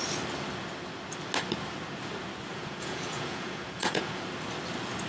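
Computer mouse button clicked twice, a few seconds apart, each a sharp click followed by a softer one, placing points of a polygonal lasso selection in Photoshop. Faint steady room hiss underneath.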